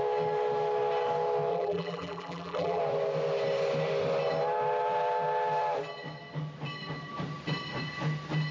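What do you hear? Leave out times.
Steam locomotive's chime whistle blowing several loud, long blasts, each a chord of several notes.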